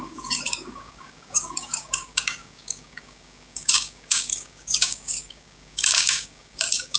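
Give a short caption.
A small screw being fitted through a wooden chassis rail into an RC car's plastic frame and driven with a screwdriver.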